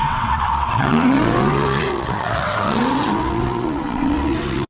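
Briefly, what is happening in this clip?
Drift car engine revving hard, its pitch rising and falling again and again as the throttle is worked through the slide, over the squeal of the rear tyres skidding on the tarmac.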